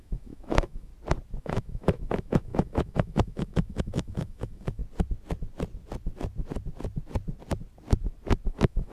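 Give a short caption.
Makeup sponges pressed and rubbed against a binaural microphone's silicone ear, giving rapid soft sticky patting and clicking over muffled low thumps.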